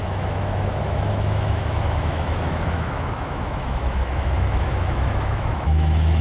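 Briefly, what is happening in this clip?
A vehicle engine idling with a steady low hum over road traffic noise.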